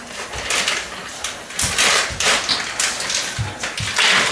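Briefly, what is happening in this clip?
Light kitchen handling sounds from work at a counter.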